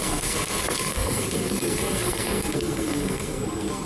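Low indoor room ambience: a steady hiss with faint background murmur and a few light clicks.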